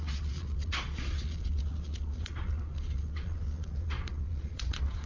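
Small plastic push-pin retainer being handled and worked with the fingers: a few faint, sharp clicks over a steady low hum.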